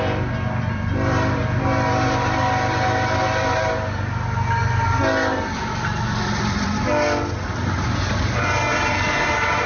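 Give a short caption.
Horn of a CSX GE diesel locomotive sounding a series of long and short blasts for a grade crossing, over the low rumble of the approaching locomotives.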